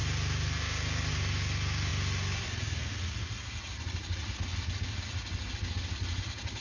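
Honda Tiger engine, an air-cooled single bored out to 250 cc and breathing through a Keihin PWK 33 carburettor, running at a steady raised speed, then dropping about two seconds in to a lower, uneven idle while a screw on the carburettor is turned with a screwdriver.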